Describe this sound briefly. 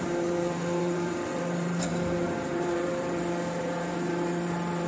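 Hydraulic scrap-metal baler running as it compresses steel turnings: a steady motor and pump hum with a whine.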